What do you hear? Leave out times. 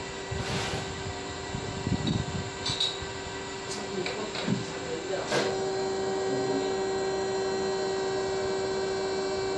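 Hydraulic hose crimping machine running, its pump motor giving a steady hum of several tones.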